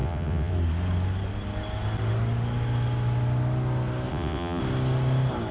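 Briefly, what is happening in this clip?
Toyota LN167 Hilux's 5L four-cylinder diesel engine driving through shallow floodwater.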